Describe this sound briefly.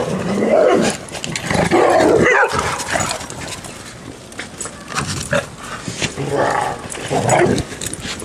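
Several dogs barking during rough play, wrestling and mouthing each other.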